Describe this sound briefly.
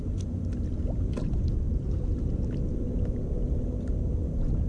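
A steady low engine drone, as from a motor running nearby, with a level hum and a few faint scattered ticks over it.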